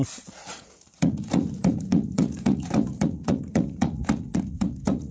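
A hand tool chipping the freezing-spray ice that coats an aluminum boat: quick, even blows, about three or four a second, starting a little over half a second in.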